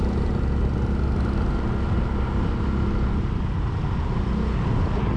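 Motorbike being ridden at a steady speed: the engine runs evenly under a steady low rush of wind and road noise.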